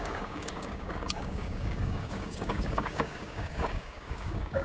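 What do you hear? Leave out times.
Wind buffeting the camera microphone of a mountain bike on the move, over the crunch and rattle of tyres on a dirt trail, with scattered clicks and knocks from the bike.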